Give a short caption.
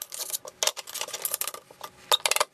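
Plastic T-Lock tile-leveling wedges and base clips clicking and clattering as they are handled and pushed into place between floor tiles: a dense, uneven run of rapid clicks.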